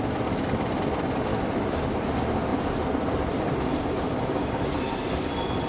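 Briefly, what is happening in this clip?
Baldwin DS-4-4-1000 diesel switcher locomotive running steadily while pulling a long train, heard from beside its hood.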